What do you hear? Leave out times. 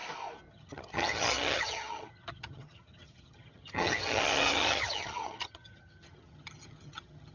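Electric miter saw cutting thin wooden strips: three short runs of the blade in a row, each spinning up, cutting through the wood and winding down.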